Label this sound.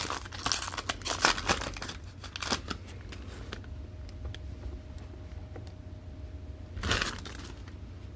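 card pack wrapper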